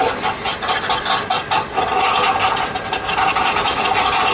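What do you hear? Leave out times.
Cotton bud and brush scrubbing over the plastic hull of a 1/35 scale tank model, wiping off an oil wash in quick, uneven rubbing strokes.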